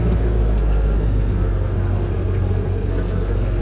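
Open-sided safari truck driving along a rough dirt track, heard from inside: a steady low engine and road rumble.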